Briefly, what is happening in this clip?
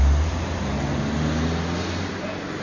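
A motor vehicle passing on a nearby road.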